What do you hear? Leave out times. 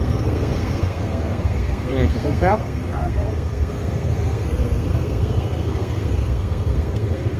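Motorcycle ride heard from the pillion seat.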